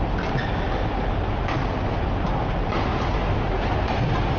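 Badminton rackets striking a shuttlecock in a fast doubles rally: sharp cracks a little more than once a second over the steady hum of the arena crowd.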